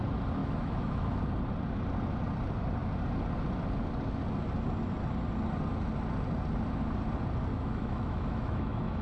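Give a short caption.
Kirovets K-700 tractor's turbocharged diesel engine, fitted with a new turbocharger, running steadily and loud as the tractor drives along. A faint, steady high whistle sits above the engine sound.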